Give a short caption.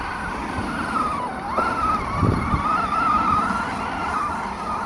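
Axial Wraith RC buggy's brushless electric motor whining as it drives through snow, the pitch rising and falling with the throttle.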